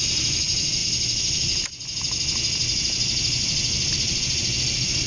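Steady, high-pitched evening chorus of calling insects and frogs, with a single sharp click about one and a half seconds in.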